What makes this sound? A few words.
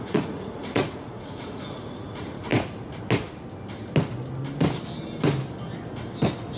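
wooden pallet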